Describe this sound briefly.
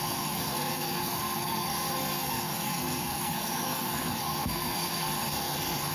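Foredom flex-shaft rotary tool with a Saburrtooth carbide burr grinding cottonwood to round out a carved fish body. Its whine rises and falls in pitch as the burr bites and is eased off. A dust-suction vacuum runs with a steady hum underneath.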